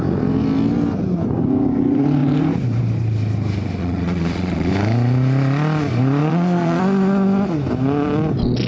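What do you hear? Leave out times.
Rally car engines revving hard at full throttle. The pitch climbs through each gear and drops back at each shift.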